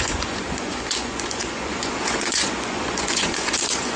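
Foil Pokémon Cosmic Eclipse booster pack wrapper being crinkled and torn open by hand: a few sharp crackles about a second in and halfway through, then a quick run of small crackles near the end. A throat clears at the very start.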